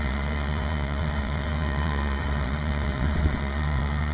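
Mobile crane's diesel engine running steadily under load as it hoists a heavy rooftop HVAC unit, a constant low rumble with a steady hum.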